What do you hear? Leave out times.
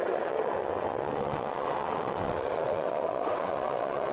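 Skateboard wheels rolling steadily over an asphalt path, a constant rumbling noise without breaks.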